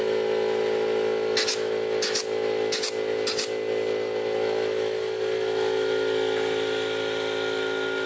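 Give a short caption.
Pneumatic clip gun firing clips onto the wire mesh of a chicken cage: sharp snapping clicks, often in quick pairs.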